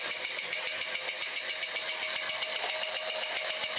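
Battery-operated Mr. Astronaut toy robot walking: its small electric motor and gear train running steadily, with a rapid, even ticking from its clicker noise mechanism.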